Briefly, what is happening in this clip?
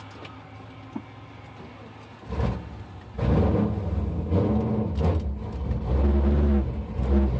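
A 2005 Pontiac GTO's LS2 V8, fitted with an aftermarket cam, heard from inside the cabin.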